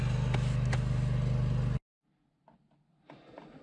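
An engine running steadily at idle, with a couple of light metal clinks over it. It cuts off abruptly about halfway through, leaving near silence broken by a few faint knocks and rustles.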